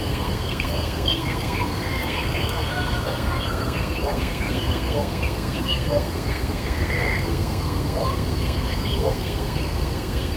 種瓜路, 桃米里 Puli Township - In the morning
Birds called, Chicken sounds
Zoom H2n MS+XY
6 May 2016, ~06:00